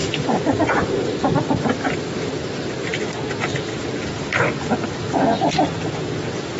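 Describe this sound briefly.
A few hens clucking quietly while they feed, with scattered sharp ticks of beaks pecking at grain in the feeder's pan.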